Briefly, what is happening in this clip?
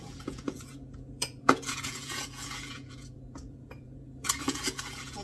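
A metal spoon scraping and tapping against a plastic container while scooping flour, with a few sharp clinks.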